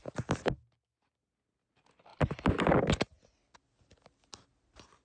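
A plastic slime tub being handled and opened: a run of sharp scraping clicks, then a louder tearing, crinkling rustle about two seconds in, then a few small clicks.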